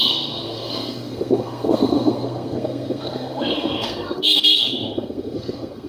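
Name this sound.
vehicle horn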